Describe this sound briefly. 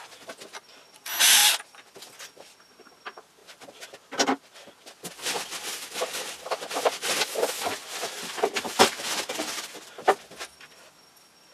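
Small wooden toy-plane parts and hand tools being handled on a wooden workbench: scattered clicks and knocks as pieces are picked up and set down.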